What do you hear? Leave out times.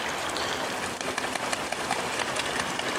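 Small waves washing against a rocky shoreline.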